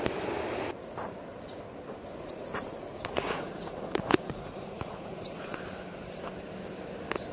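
Insects chirping: short, high chirps repeating irregularly, with a few sharp clicks among them. A steady rushing noise fills the first second and then drops away.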